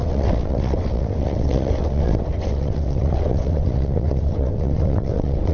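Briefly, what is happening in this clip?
Wind buffeting the camera's microphone, a steady loud low rumble, with faint crunching of footsteps in dry fallen leaves under it.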